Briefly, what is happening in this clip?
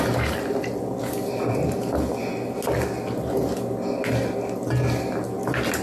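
Wooden spoon stirring a thick stew of curried chicken feet, potatoes and carrots in a metal pot, with irregular light knocks of the spoon against the pot and wet sloshing of the stew.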